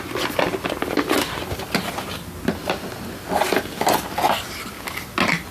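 Small cardboard product box being opened and handled: scattered light clicks, scrapes and rustles of the cardboard flaps and the contents inside.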